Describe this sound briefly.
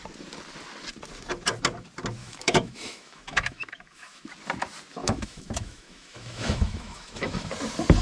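Sharp metallic clicks and rattles of a key and lock being worked on a wooden cabin door.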